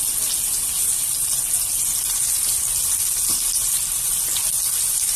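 Flour-dredged pork ossobuco searing in hot lard in a cast-iron pan: a steady sizzling hiss with scattered small crackles.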